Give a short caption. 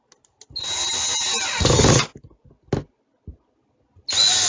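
Cordless drill with a 3/16-inch bit boring holes into 3/4-inch plastic pipe.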